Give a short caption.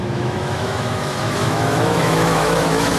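Dirt-track modified race cars' V8 engines running hard around the oval, the engine note rising and falling as the cars go through the turns and swelling louder several times as they come past.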